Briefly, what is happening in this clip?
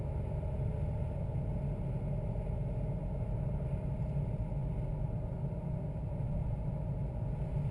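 Toyota Land Cruiser 80 Series straight-six engine running steadily, a low continuous rumble.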